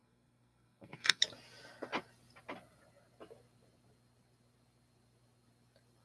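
A short series of about five sharp knocks and clicks, starting about a second in and spread over two and a half seconds, the first ones loudest.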